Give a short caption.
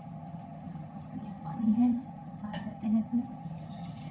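Metal cooking pots and utensils clinking and knocking while food is prepared.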